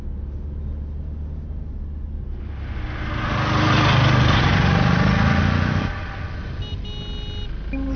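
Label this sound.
film soundtrack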